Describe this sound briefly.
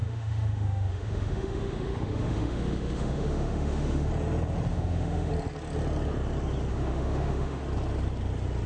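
Motorcycle engine running on the move, its pitch rising and falling again and again with the throttle, over a steady low rumble and a few sharp knocks.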